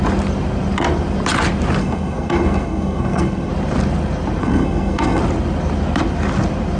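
Metal spatulas chopping and scraping rolled ice cream mixture on a metal pan: irregular clacks and taps of the blades against the pan, with a few short scrapes.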